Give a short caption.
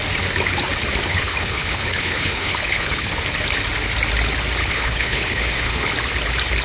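Steady rushing hiss of pond water heard through a submerged camera, with a low rumble underneath and faint scattered ticks.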